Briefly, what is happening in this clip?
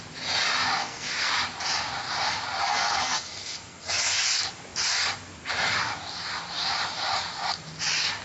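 Coarse semolina rubbed and tossed by a gloved hand.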